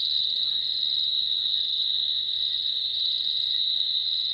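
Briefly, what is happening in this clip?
Steady, high-pitched chorus of night insects, continuous and unbroken.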